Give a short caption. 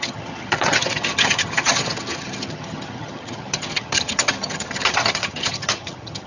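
Icicles on a vehicle's grille guard snapping off and clinking as a hand knocks them loose: irregular clusters of sharp clicks and ticks.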